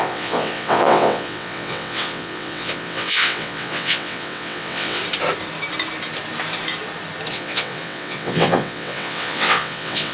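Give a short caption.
Scattered light clicks and knocks at irregular times, a few of them sharper, from a Dumeril's monitor's claws and snout on a stone ledge as it moves about while feeding. A faint steady hum lies underneath.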